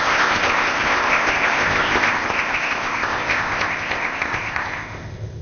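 Audience applauding, then dying away near the end.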